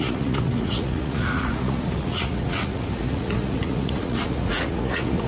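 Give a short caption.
A small dog eating watermelon from a plastic bowl: scattered wet clicks and smacks of chewing and licking.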